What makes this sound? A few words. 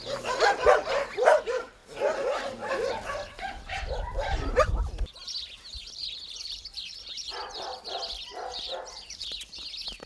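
dogs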